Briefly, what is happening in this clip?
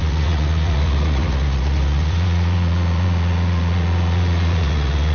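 Stump grinder's engine running steadily at high speed, its note shifting slightly a few times as the load changes.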